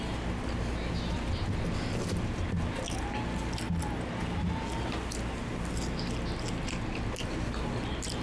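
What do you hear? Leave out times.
A person chewing and biting seasoned french fries, with scattered soft crunches and small wet mouth clicks over a steady low room hum.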